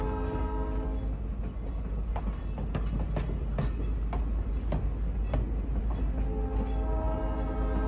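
Passenger cars rolling past, their wheels clicking over the rail joints in a steady clickety-clack. A train horn sounds a long steady chord that ends about half a second in, then sounds again about a second and a half before the end.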